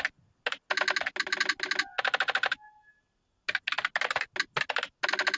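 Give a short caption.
Computer keyboard typing: quick runs of keystrokes in bursts, broken by short pauses.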